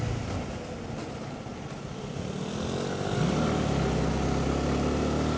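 Honda CBR150R's single-cylinder engine running under way. The revs rise about two seconds in, and it runs louder and steady after that.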